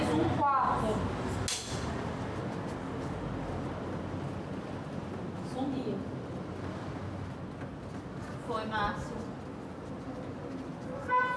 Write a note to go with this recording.
Paisagem Sonora de um prédio da rua Joaquim Nabuco na cidade de Fortaleza. Gravação do filme "O que tem na caixa?" de Angélica Emília. Soundscape - Building on the Joaquim Nabuco Street in Fortaleza.